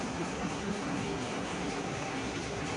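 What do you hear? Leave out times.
Steady, loud drone of running ship's engine-room machinery.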